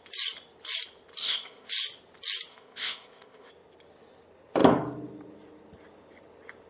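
Ratchet wrench clicking in short strokes, about two a second, winding a spark plug seat cutting tool out of a scooter cylinder head. The clicking stops after about three seconds, and a single sharp clunk follows a little before five seconds as the ratchet is set down on the workbench.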